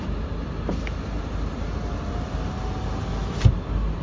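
Peugeot 308's one-touch electric window working: a click about a second in, a faint steady motor whine, then a thump near the end as the glass comes to a stop, over a low steady rumble.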